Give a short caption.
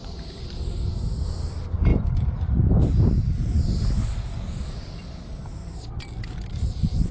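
Aerosol spray-paint can hissing in long stretches, cut off briefly several times between strokes while black outline lines are sprayed.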